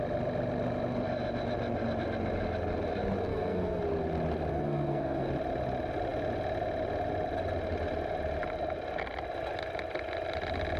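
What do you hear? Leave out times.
Mini bike's small engine running steadily at cruising speed.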